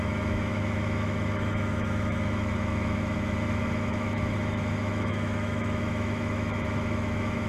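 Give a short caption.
Two-stroke engine of a Challenger ultralight running steadily at an even pitch, heard from the open cockpit.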